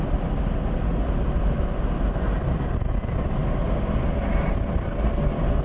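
Steady road and engine noise inside a moving vehicle, loud and heaviest in the low end, with an even hiss above it.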